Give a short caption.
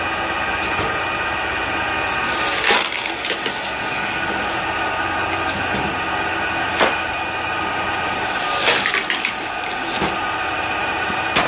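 Screw-type cone log splitter driven by a 7.5 kW low-speed electric motor, running with a steady hum while logs are pushed onto its spinning threaded cone.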